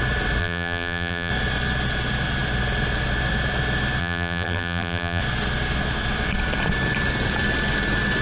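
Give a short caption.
Cabin noise of a Eurocopter EC120 Colibri helicopter in cruise flight: its Turbomeca Arrius turboshaft and rotors make a steady drone with an even high whine.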